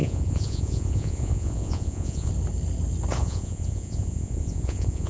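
Steady high-pitched chirring of insects, with a low rumble and a few faint footsteps on dried mud.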